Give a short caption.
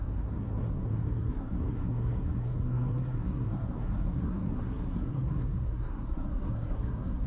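Dacia Jogger TCe 110's 1.0-litre turbocharged three-cylinder petrol engine running at a fairly steady, low hum while the car is driven, over road and tyre noise.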